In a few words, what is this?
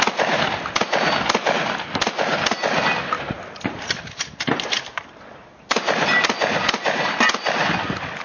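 shotgun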